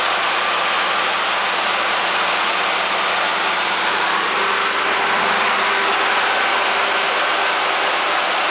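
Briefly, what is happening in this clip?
Cummins 6CTA8.3 turbocharged, aftercooled inline-six diesel of a 150 kW standby generator set running steadily, a constant engine drone.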